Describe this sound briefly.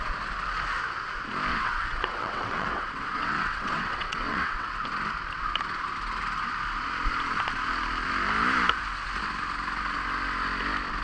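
Dirt bike engine under way on a rough trail, its revs rising and falling several times, with rattling and scraping from the bike over the bumps.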